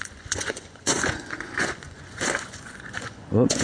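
Footsteps on gravel: a few scattered, irregular crunches.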